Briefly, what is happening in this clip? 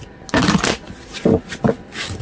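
A deck of oracle cards being shuffled and handled: scattered soft taps and rustles.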